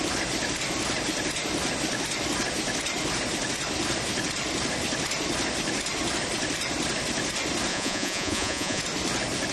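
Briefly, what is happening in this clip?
Automatic adhesive plastic bag-making machine running at high speed: a loud, dense, steady mechanical noise of moving parts and conveyor, with no distinct beat.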